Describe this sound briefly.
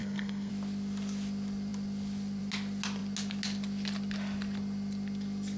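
Steady electrical hum from the band's amplifier left on between songs.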